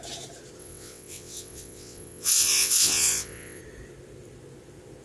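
Two short, hissy puffs of air close to the microphone about two seconds in, against faint small clicks of a wristwatch being handled.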